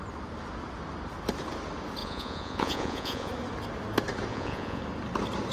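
Tennis rally on a hard court: four sharp racquet strikes on the ball, evenly about a second and a quarter apart, with short high shoe squeaks between them.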